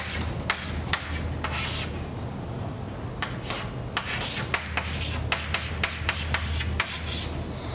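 Chalk writing on a blackboard: a run of quick scratching strokes and taps, over a steady low hum.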